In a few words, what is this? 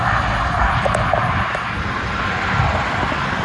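engine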